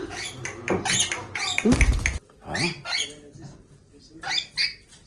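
Rainbow lorikeet chattering and squeaking in short bursts, with a brief low thump about one and a half seconds in.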